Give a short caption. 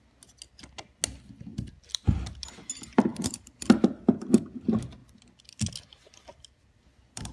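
Stainless steel valve parts clinking and clicking in irregular clusters as a three-way directional valve is reassembled by hand: the inner core set back into the valve body and the spring clips refitted.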